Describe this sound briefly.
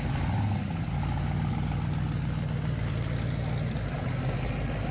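Chevrolet Chevelle SS's V8 engine idling as the car rolls slowly past, its exhaust a steady low note.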